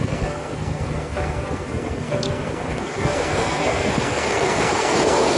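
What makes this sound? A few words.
ocean waves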